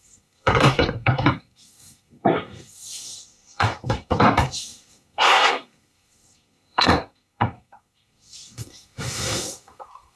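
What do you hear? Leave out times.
Ceramic yogurt jars knocking and clinking as they are picked up and set down one by one into the water bath of a Luvele yogurt maker: a dozen or so separate knocks with pauses between them.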